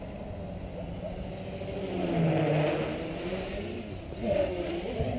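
Quadcopter's four Waypoint 2208 1300kv brushless motors and propellers whining in flight, the pitch wavering up and down with the throttle and swelling loudest about two and a half seconds in, over a low rumble.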